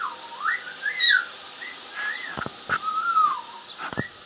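African grey parrot whistling: a string of short whistled notes that glide up and down, with a few sharp clicks in between.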